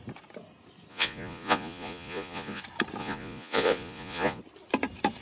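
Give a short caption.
Irregular knocks, clicks and rustles of bamboo tubes and dry bamboo scraps being handled and knocked against each other.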